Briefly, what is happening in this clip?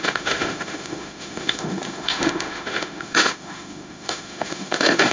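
Paper and plastic parcel wrapping being handled, crinkled and torn open.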